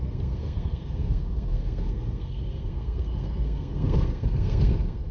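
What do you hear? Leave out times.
Low, steady road and traffic rumble heard inside the cabin of a Toyota Aqua hybrid crawling in slow traffic.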